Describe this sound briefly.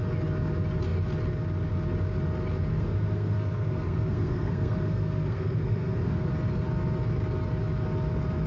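Cabin noise of an Airbus A220-300 taxiing: steady running of its Pratt & Whitney PW1500G turbofan engines, a low rumble under a constant high whine, heard from inside the cabin.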